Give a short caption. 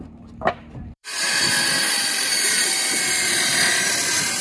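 Hammer nailing wood wall framing.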